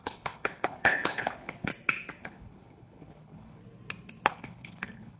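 Clear purple slime squeezed and kneaded in the hand, giving a rapid run of sharp clicking pops, a short lull in the middle, then more clicks near the end.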